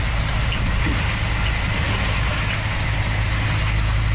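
Tractor-trailer truck's diesel engine running steadily, a constant low drone with road and cab noise.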